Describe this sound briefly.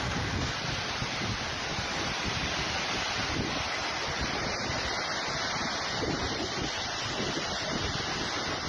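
Muddy floodwater rushing down a street in a steady, loud rush, with wind buffeting the microphone.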